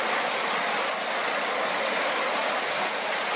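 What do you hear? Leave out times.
Ride-on, coal-fired live-steam scale Atlantic locomotive and its train running steadily along the track at speed: a continuous, even rushing noise of the moving train, with no separate beats standing out.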